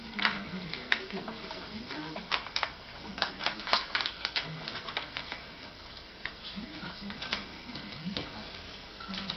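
Several cats eating wet cat food from bowls: irregular small clicks and smacks of chewing and lapping.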